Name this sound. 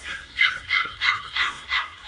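puppy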